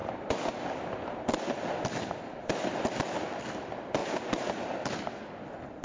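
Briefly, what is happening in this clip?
Fireworks display.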